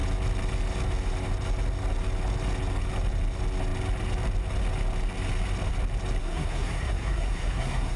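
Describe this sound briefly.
Speedboat engine running at speed.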